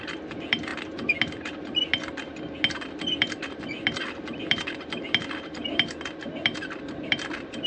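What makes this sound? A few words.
pulling rig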